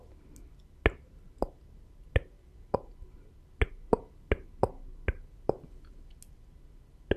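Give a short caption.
Slow ASMR mouth sounds made right at the microphone.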